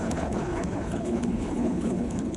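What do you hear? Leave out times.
Passenger train running along the track, heard from inside the carriage: a steady rolling rumble with faint scattered ticks.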